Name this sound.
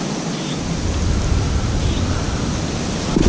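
bird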